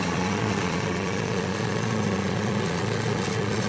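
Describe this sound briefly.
Predator stump grinder's petrol engine running at full throttle while its cutter wheel grinds into a large sequoia stump.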